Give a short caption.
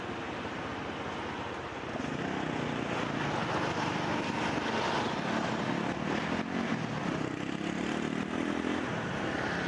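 Street traffic heard while moving slowly: motorbike engines running and passing, over a steady haze of road and wind noise.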